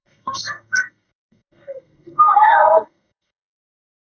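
Two short hissy sounds, then a cat meowing once, loudly, for under a second about two and a half seconds in.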